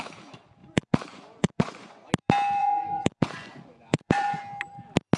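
Handgun firing a fast string of about ten shots at steel targets, the hits clanging on the steel. Twice a struck plate rings on with a clear tone for most of a second.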